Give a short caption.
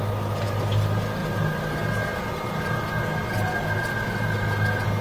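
A steady low mechanical hum with a faint high-pitched whine over it, like a fan or small motor running.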